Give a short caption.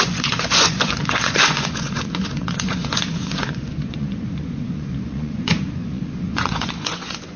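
A booster pack's foil wrapper being torn open and crinkled.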